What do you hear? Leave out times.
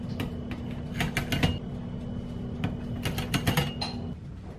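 Clinking and clattering of metal bakeware and utensils.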